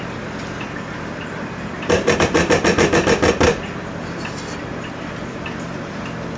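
A spatula knocking against a stainless steel stand-mixer bowl and dough hook: a quick run of about a dozen sharp knocks, about seven a second, starting about one and a half seconds in and lasting about a second and a half.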